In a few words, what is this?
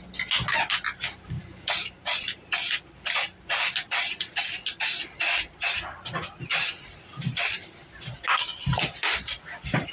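spray paint can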